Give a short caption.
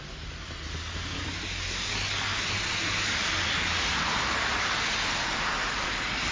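Street traffic on a wet, slushy road: the hiss of tyres swells and fades as cars go by.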